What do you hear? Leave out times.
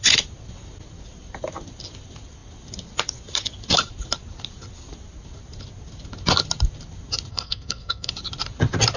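Close handling sounds of cosmetics over a glass bowl.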